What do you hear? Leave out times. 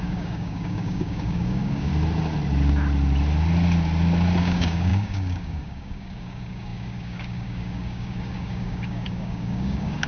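Jeep Wrangler YJ engine running at a low idle and revving up in several surges as it crawls onto a crushed car.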